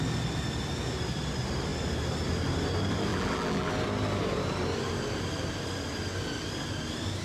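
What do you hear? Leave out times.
Steady background hum and hiss, with faint high whining tones that drift slightly up and down; no single distinct event.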